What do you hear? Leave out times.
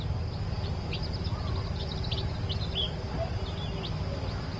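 Newly hatched chicks peeping.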